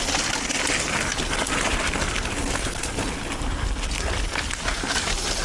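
Mountain bike ridden fast downhill on a dirt trail. A heavy, steady rumble of wind on the camera microphone runs under the tyres on the dirt, with frequent sharp clicks and rattles from the bike.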